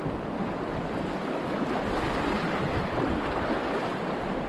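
Steady rush of river rapids around a kayak, with wind noise on the microphone.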